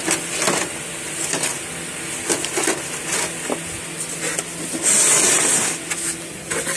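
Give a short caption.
Handling noise.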